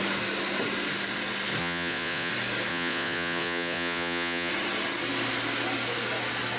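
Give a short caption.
Build-A-Bear stuffing machine's blower motor running steadily with a loud rush of air as fluff is blown into a new bear.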